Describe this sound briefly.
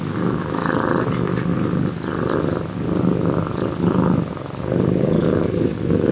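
Oriental cats purring softly and continuously while curled up together.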